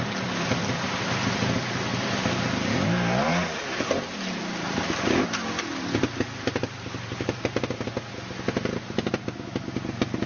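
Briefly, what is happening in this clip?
Trials motorcycle engine blipped and revved in short bursts as the bike is worked over rocks, its revs rising and falling several times.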